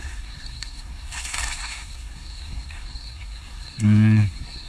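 Crickets trilling steadily in the night background, with a brief soft rustle about one and a half seconds in. About four seconds in, a man gives a short hummed "mm" while eating a sandwich.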